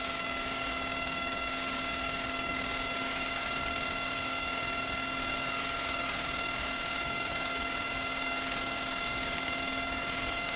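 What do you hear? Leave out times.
Steady electrical hum and whine made of several stacked pitches, creeping slowly up in pitch, over a low hiss.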